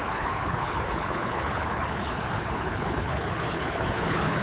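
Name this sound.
train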